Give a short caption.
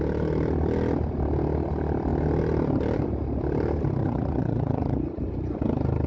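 Off-road vehicle engine running under load, its pitch rising and falling again and again as the throttle comes on and off over a rough trail, with steady clatter and knocks from the vehicle.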